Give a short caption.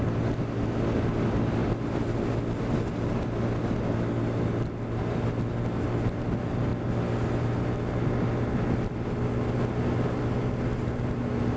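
Motorcycle engine at a steady cruise, heard from the rider's seat with wind rushing over the microphone.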